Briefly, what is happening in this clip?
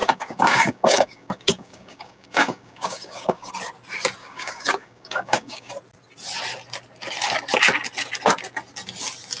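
A cardboard mega box of trading cards being opened by hand: plastic wrap crinkling, cardboard flaps tearing and scraping, and foil card packs sliding out, in irregular crackles and taps.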